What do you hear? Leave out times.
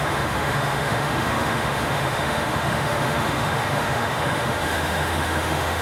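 A KiHa 281 series diesel train idling: a steady engine hum with a constant higher whine.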